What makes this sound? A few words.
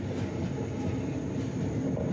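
freight train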